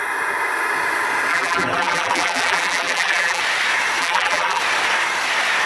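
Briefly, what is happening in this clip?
ICE high-speed train passing close at speed.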